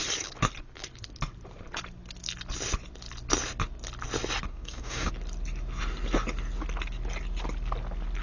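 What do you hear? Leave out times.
A person eating spaghetti close to a microphone.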